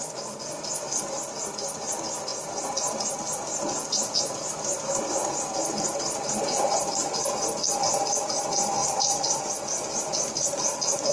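Two small model steam beam engines running together on steam, giving a rapid, even ticking, several beats a second, over a steady hiss.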